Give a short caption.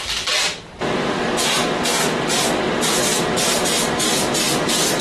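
Compressed-air paint spray gun hissing in many short bursts as the trigger is squeezed and released while the tractor is sprayed.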